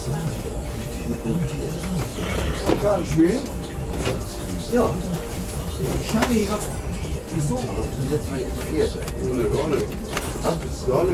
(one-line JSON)
{"title": "Helgoland, Deutschland - felsenkrug", "date": "2012-12-09 17:09:00", "description": "felsenkrug, bremer str. 235, 27498 helgoland", "latitude": "54.18", "longitude": "7.89", "altitude": "14", "timezone": "Europe/Berlin"}